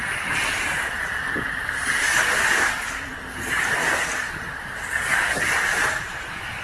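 Small wind-driven waves washing onto a sandy shore, swelling and easing every second or two, over a low rumble of wind on the microphone.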